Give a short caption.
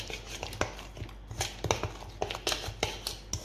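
A metal spoon stirring thick yogurt and spice paste in a bowl.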